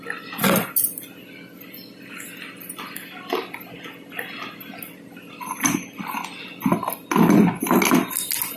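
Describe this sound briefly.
Slate pencil crunched and chewed between the teeth.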